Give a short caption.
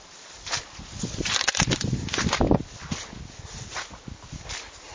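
Footsteps through long grass.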